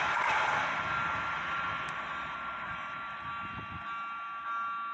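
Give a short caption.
RENFE Class 599 diesel multiple unit pulling away.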